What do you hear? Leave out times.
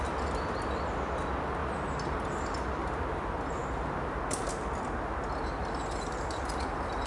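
Outdoor ambience at a wooded crag: a steady low hiss and rumble.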